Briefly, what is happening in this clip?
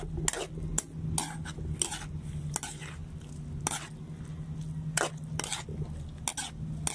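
Metal spatula scraping and clacking against a metal wok as chopped Chinese cabbage is stir-fried.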